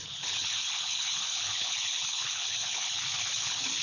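Potato and ivy gourd pieces sizzling in hot oil in a kadai as they are stirred: a steady, even sizzle that starts about half a second in.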